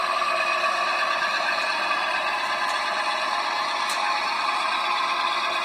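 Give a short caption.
Gauge 1 model diesel locomotive running with its onboard sound playing a diesel engine at a steady drone through a small loudspeaker, with no deep bass.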